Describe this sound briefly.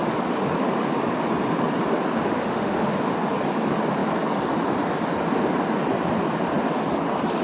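Steady, even rush of river water flowing over a shallow rocky riffle.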